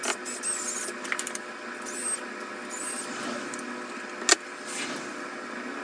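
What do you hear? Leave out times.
Clicks, taps and light clatter of a screwdriver and small laptop parts being handled during a drive and RAM install, over a steady background hum.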